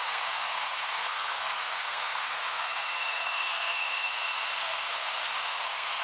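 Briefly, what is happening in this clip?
Siwertell screw-type ship unloader's inlet feeder turning in coal: a steady mechanical hiss and whir with a thin, high whine over it.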